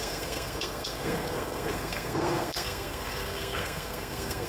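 Hot oil in a kadai sizzling steadily as a lump of urad dal vada batter is dropped in, with a short splash about two and a half seconds in and a few small clicks.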